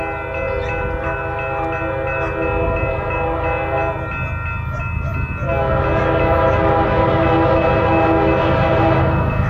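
Union Pacific diesel locomotive's multi-chime air horn sounding two long blasts for a grade crossing, with a short break about four seconds in. A low rumble runs underneath and the sound grows louder as the freight train approaches.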